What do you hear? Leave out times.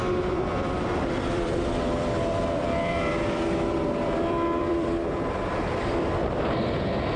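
Yamaha sport motorcycle's engine running steadily at highway cruising speed, about 130 km/h, with heavy wind rush over the microphone.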